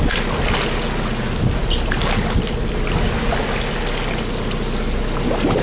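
Steady low hum of a boat's running machinery, with wind noise on the microphone and a few light knocks on the hull or deck.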